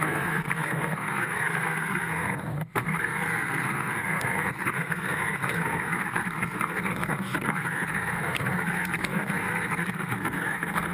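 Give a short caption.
A radio-controlled vehicle's motor running steadily as it moves through lake water.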